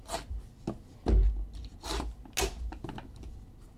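Cardboard box being slit open with a utility knife and handled: a few short scrapes and knocks, the loudest a heavy thump a little over a second in, then a sharp tap a little later.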